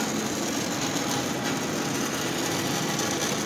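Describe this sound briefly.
Two stick-welding (shielded metal arc) arcs crackling steadily at once on a horizontal joint of an 18-inch steel pipe.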